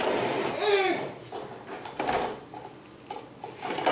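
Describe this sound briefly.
Plastic ride-on push toy being pushed and knocked about on a hardwood floor, its wheels and body clattering and bumping in irregular bursts.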